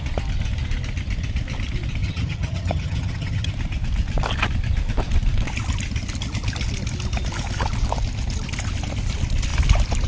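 Hands and bare feet splashing and squelching in shallow muddy water, with a few sharper splashes about four and a half seconds in and near the end, over a steady low rumble like a running engine or wind on the microphone.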